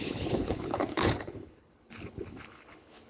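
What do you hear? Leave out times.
Double passenger doors of a KVB Stadtbahn light-rail car working, the door drive running with hissing.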